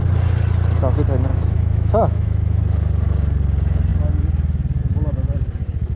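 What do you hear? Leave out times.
Motor scooter engine running steadily while riding, with a person's voice talking over it at intervals.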